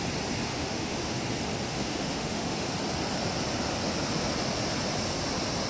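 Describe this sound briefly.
Whitewater cascade rushing over rocks: a steady wash of falling water that grows gradually louder.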